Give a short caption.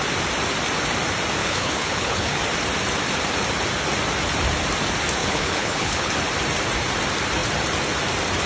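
Steady rain falling on leaves and wet ground: an even hiss with faint ticks of single drops, unchanging throughout.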